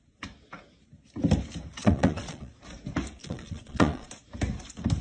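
Cats scuffling in a play-fight, with a rapid series of short animal calls, about two or three a second, starting about a second in.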